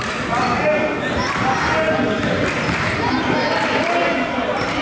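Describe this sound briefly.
Live sound of a basketball game in a gym: the ball bouncing on the wooden court, with players and spectators calling out throughout.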